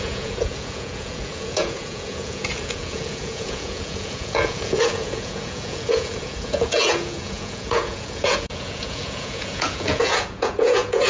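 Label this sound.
stirring pot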